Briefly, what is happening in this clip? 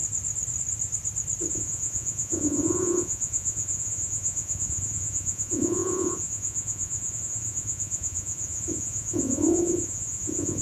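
Domestic cats yowling while mating.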